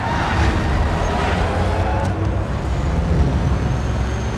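A Peterbilt semi-truck running at highway speed: a steady low engine drone under rushing road and wind noise.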